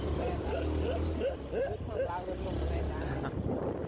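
Small motorbike engine running steadily as the bike rides along a bumpy dirt forest trail, with short vocal sounds over it in the first couple of seconds.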